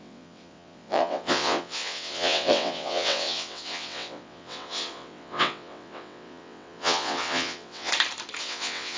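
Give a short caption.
Plastic bags crinkling and rustling in irregular bursts as small metal 5-pin aviation connectors are unwrapped and handled, with light clicks of the metal parts knocking together.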